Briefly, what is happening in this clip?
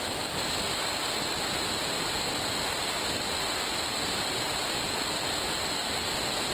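Steady rush of wind over the onboard GoPro Hero2 on a small RC plane in flight.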